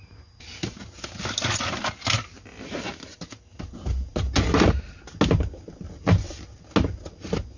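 Plastic glove box bin being handled and fitted back into a 2014 GMC Sierra 1500's dashboard: rubbing and scraping of plastic, then several hollow knocks in the second half as its tabs are pushed into place.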